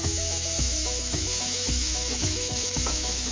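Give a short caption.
Finely chopped onions sizzling as they fry in hot oil and butter in a kadhai. The sizzle starts the moment they hit the pan and stays steady.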